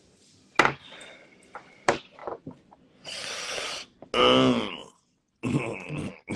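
A man coughs and clears his throat after drawing on a joint. Two sharp clicks come first, then a long breathy exhale, then a loud, hoarse, voiced cough about four and a half seconds in, followed by short mutters.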